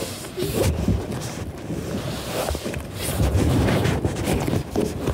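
Slime being squeezed and kneaded by hand: soft, irregular squishing and crackling, a little louder around the middle.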